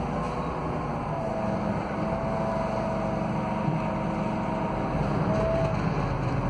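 Scania K320UA articulated bus riding, heard from inside the cabin: a steady drone from the DC09 five-cylinder diesel with the whine of the hub-reduction rear axle, its pitch drifting slightly up and down with road speed.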